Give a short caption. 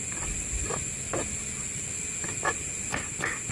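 Kitchen knife slicing garlic cloves on a plastic cutting board.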